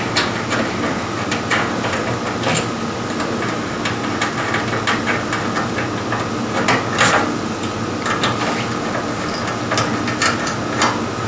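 Small, irregular metallic clicks and ticks of a 3 mm Allen key and clamp screws being worked loose to take a flying-lead clamp off the instrument's metal side panel, with a denser run of clicks about six and a half seconds in.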